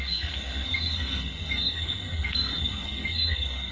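Night insects, crickets, chirping in a steady high-pitched chorus with short repeated chirps, over a low steady hum.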